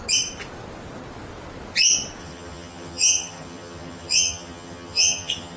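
Budgerigar held in the hand giving five short, high-pitched calls, the last with a small second note close behind it.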